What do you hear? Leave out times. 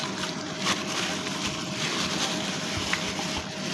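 A hand in a plastic glove mixing raw chicken pieces into a flour-and-spice coating in a bowl: continuous wet squishing and crinkling, with many small clicks.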